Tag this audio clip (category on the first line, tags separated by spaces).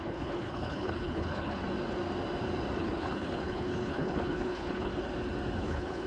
Soundscapes > Urban
tram tramway transportation vehicle